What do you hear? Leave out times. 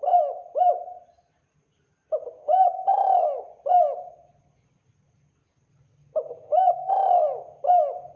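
Spotted dove (tekukur) cooing: five phrases, each a quick run of three or four short, arched coos.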